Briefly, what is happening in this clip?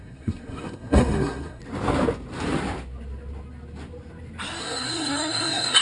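Hollow knocks and thumps as a plastic IBC tote and a cordless circular saw are handled.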